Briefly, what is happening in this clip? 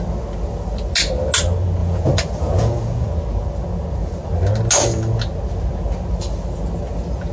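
The lever action of a handmade wooden toy Winchester rifle being worked, giving sharp wooden clicks.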